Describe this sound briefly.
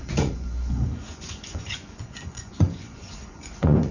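Large kitchen knife slicing through raw beef and knocking down onto a wooden chopping board: a series of irregular sharp knocks.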